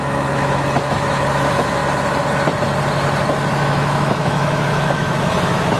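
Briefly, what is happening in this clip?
KiHa 40 diesel railcar under way: a steady diesel engine drone and wheel rumble, with occasional clicks as the wheels cross rail joints.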